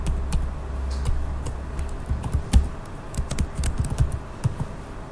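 Computer keyboard being typed on: a quick, irregular run of key clicks as a line of code is entered.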